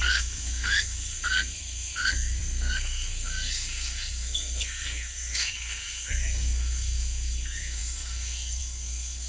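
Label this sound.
animal call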